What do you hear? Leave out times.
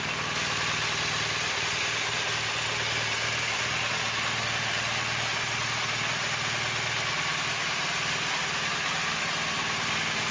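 BMW R1200GS's boxer twin engine idling steadily.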